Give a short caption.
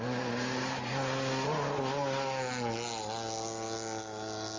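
Rally cars at full throttle on a gravel stage.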